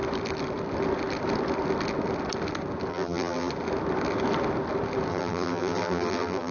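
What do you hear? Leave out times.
A bicycle rolling along a paved road, heard from a camera mounted on the bike: steady rolling noise with a steady hum and a few light clicks and rattles.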